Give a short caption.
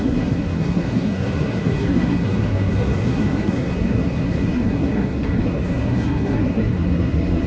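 Union Pacific double-stack intermodal freight train rolling past at close range: a steady rumble and rattle of container well cars and wheels on the rails, with a steady high ringing tone over it.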